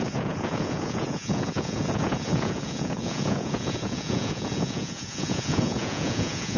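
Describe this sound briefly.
Steam locomotive S.P.&S. 700, a 4-8-4, heard from inside its cab while working: loud, continuous noise of exhaust, running gear and steam, with a thin steady high tone throughout.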